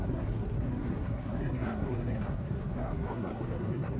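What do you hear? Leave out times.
Motorcycle engine running at a steady cruising speed with continuous wind rush, picked up by an earphone microphone inside the rider's helmet.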